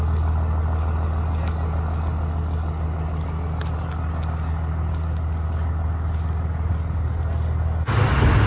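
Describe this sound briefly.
A motor vehicle engine running at a steady idle, a low even hum.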